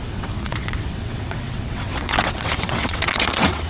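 Snack bag crinkling in two bursts as it is handled, over a steady low hum.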